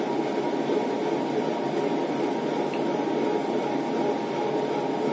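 Steady, even background hiss of room noise with no distinct sound events.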